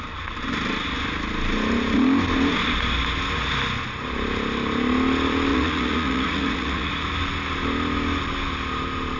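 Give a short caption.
Off-road motorcycle engine running under way, its pitch rising and falling as the throttle is opened and eased over a rough dirt track, with a steady rush of wind and chassis noise.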